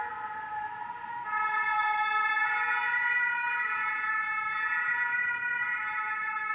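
Sirens of fire service vehicles leaving on a call: the French two-tone sirens of an ambulance and a fire engine. About a second in, a second, louder siren joins the first, and the two sound together over the low running of the engines.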